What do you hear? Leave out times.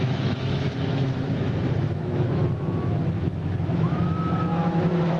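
Several Chevrolet Chevette race cars' four-cylinder engines running hard together. Their pitches rise and fall as the cars accelerate and lift off around the track.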